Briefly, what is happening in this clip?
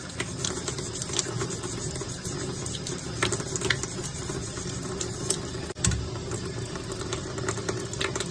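320-grit wet sandpaper rubbing over a knife's handle and pins: a steady wet scratching with many small clicks.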